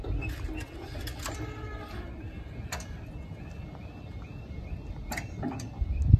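A level crossing's audible warning alarm warbles faintly and evenly while the full barriers lower, with a few sharp clicks along the way. The alarm stops about five and a half seconds in, as the barriers finish coming down, and a low rumble follows near the end.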